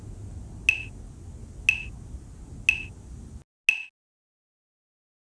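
Five sharp, evenly spaced ticks, one a second, like a metronome beat track, over a faint low hum. The hum cuts out about three and a half seconds in, just before the last tick, and then there is silence.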